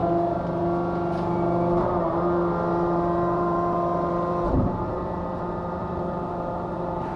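Hydraulic pile-jacking machine running while pressing a precast concrete pile: a steady mechanical hum with a held whine. There is a clunk about four and a half seconds in, after which the whine fades somewhat.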